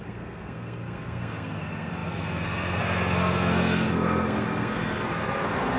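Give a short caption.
Road vehicles passing close by one after another, each a swell of engine and tyre noise that rises and fades.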